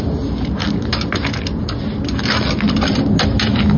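Irregular sharp clicks and ticks of needle-nose pliers working the plastic clips of a BMW X5 kidney grille, the tabs clicking as they are flexed free to separate the black inner piece from the chrome surround.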